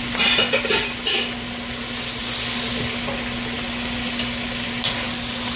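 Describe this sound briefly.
Sliced chuck steak being scraped off a plate with a fork into a cast-iron Dutch oven of vegetables, the pot sizzling steadily.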